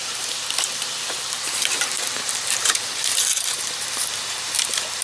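Sticks of firewood being pushed into a burning rocket stove's feed opening: scattered clicks and light knocks of wood against the stove's metal, over a steady faint hiss.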